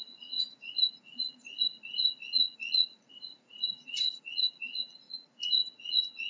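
A bird chirping in a quick, even series of short, high paired notes, about three a second.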